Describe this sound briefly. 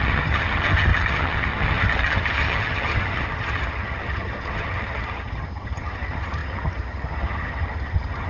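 Mountain bike riding over a sandy dirt trail: a steady rush of tyre noise and wind on the microphone, with the bike rattling and sharp knocks over bumps.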